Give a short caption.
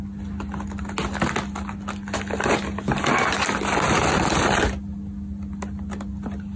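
Calbee potato chip bag crinkling in bursts as it is handled.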